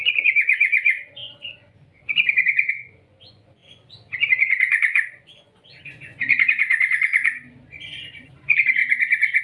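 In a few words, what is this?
bulbul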